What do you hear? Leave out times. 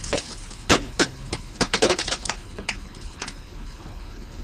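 Plastic toy race car cracking and snapping under a car tyre: sharp cracks in several clusters.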